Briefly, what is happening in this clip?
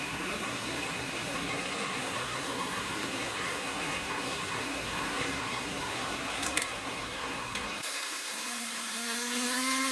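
Metal lathe running with a steel axle shaft spinning in the chuck, a steady machine noise with a constant hum.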